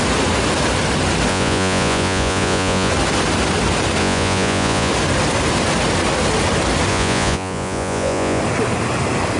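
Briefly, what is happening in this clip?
Water pouring over a small weir and churning in the pool below: a steady, loud rush.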